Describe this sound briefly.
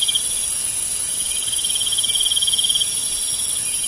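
Insect chorus.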